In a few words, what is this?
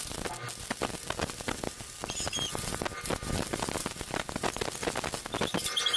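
ratchet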